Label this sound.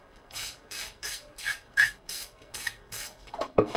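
metalworking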